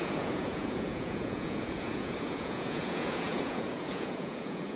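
Ocean surf washing onto a sandy beach, a steady rush of breaking waves, with wind buffeting the microphone.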